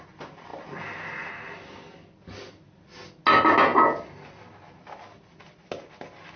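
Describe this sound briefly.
Shaving brush working lather over a shaved scalp: soft brushing and scrubbing.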